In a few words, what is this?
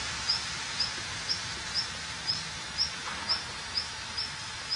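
chirping animal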